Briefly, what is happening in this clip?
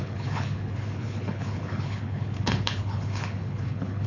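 A cardboard firework cake box being handled: picked up and turned in the hands.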